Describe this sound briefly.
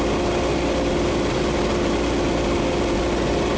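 Outboard motors running steadily at cruising speed on a fast-moving motorboat, with the rush of the churning wake and wind over the water.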